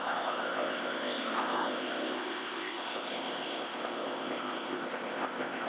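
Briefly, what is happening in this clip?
Motorcycle engine pulling steadily as the bike accelerates.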